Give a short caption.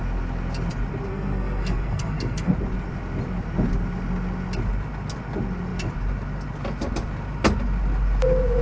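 Ford F-450 tow truck's Power Stroke diesel engine running steadily, with scattered sharp clicks and knocks.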